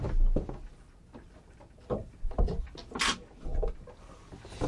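Anchor rope being handled and made off to a cleat at the bow of a small boat: scattered short knocks and rustles of rope against the boat's fittings, the sharpest a brief hiss about three seconds in.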